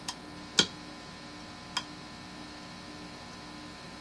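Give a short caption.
Small metal clicks from inside a pin-tumbler challenge lock as a flat pick works its pins under prybar tension: four sharp clicks, the third the loudest, over a steady electrical hum.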